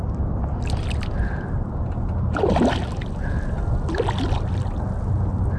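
Choppy lake water lapping and sloshing close to the microphone, over a steady low wind rumble, with two louder sloshes about three and four seconds in.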